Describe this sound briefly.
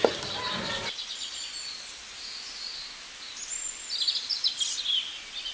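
Small birds chirping and twittering throughout, with sharp clicks, knocks and wet handling noises from hands working marinated chicken in a steel pot over the first two-thirds.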